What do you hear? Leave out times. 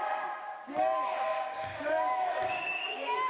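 Sounds of a basketball game in a sports hall: many short squeaks of players' shoes on the court, with the ball bouncing.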